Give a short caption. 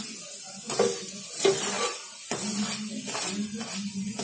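Metal spatula scraping and tapping on a dosa tawa while a poli fries in ghee with a steady sizzle.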